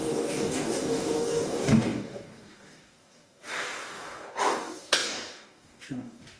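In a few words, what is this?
water tap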